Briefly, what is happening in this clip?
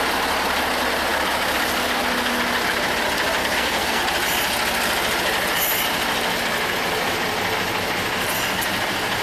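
A large engine running steadily close by: a loud, even rumble with a low hum.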